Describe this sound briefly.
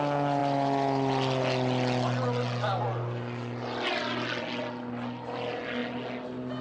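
Extra 300 aerobatic monoplane's propeller engine running loud as the plane passes.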